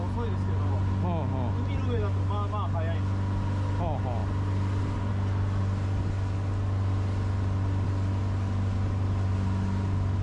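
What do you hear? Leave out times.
Motorboat engine running steadily under way, a constant deep drone with wind and water rush over the open deck.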